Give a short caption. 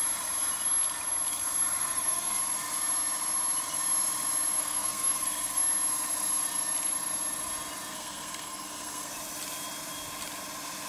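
Train running with loud rail noise.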